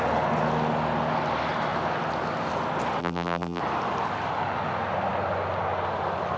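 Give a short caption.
Road traffic passing nearby.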